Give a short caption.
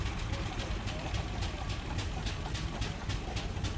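Rumely OilPull tractor's engine running as the tractor rolls by on steel wheels, its exhaust giving a loud, even beat of pops over a low rumble.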